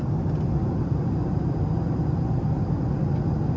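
Steady low cabin noise of a jet airliner in flight: engine and rushing-air noise heard from a passenger seat.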